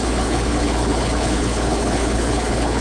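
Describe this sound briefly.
Steady whir of a running electric grooming machine, unchanging throughout, with a low hum underneath.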